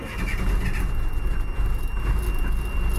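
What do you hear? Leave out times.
Diesel engine of an M931 5-ton military truck cold-starting after sitting for about four months.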